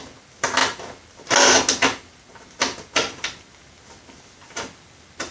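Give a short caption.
Scattered clicks and knocks of metal parts being handled as the chain case and differential of a Snapper rear-engine rider are fitted together for bolting.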